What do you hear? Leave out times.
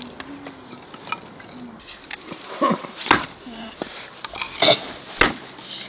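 Hatchet splitting kindling on a wooden chopping stump: about seven sharp, separate chops at uneven spacing.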